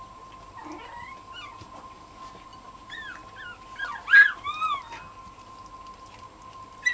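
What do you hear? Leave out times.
Black and tan Griffon puppies, five weeks old, giving short high-pitched yips and squeals in scattered bursts while they play.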